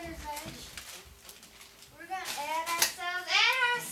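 High-pitched voices speaking, with a sharp click about three seconds in.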